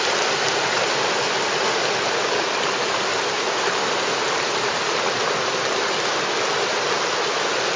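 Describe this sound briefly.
A small mountain stream flowing and babbling close by, steady throughout.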